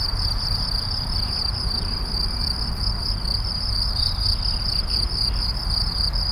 A39 highway, Aire du Jura face au Pavillon.
France, 1 May